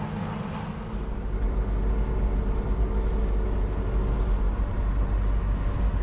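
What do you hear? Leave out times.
Massey Ferguson 698T tractor's turbocharged diesel engine running steadily under load while it drives a PTO rotary hay tedder, heard from the cab.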